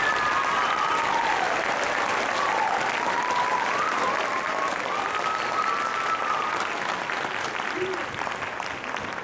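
Audience applause, with a few high voices calling out over the clapping; it thins out near the end.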